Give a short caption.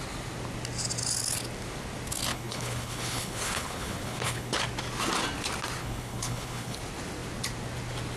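Scissors snipping through canvas fabric to trim the corners of a fabric-covered board: irregular short snips and clicks, with a few brief rustles as the fabric and board are handled.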